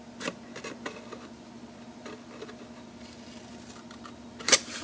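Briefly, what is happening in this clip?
Small scissors faintly snipping through cardstock in a few short, sparse cuts.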